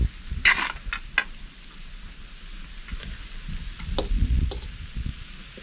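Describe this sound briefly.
A metal fork clinking and scraping against a metal pan and plates while spaghetti is served, with a few dull knocks, over a steady hiss.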